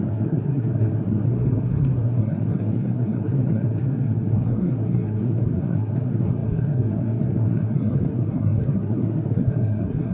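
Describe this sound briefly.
Steady low rumble of an Airbus A330-200 jet airliner's engines heard inside the passenger cabin, unchanging throughout.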